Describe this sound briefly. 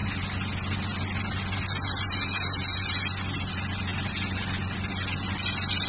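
Laser spot welder firing on the terminals of LiFePO4 battery cells.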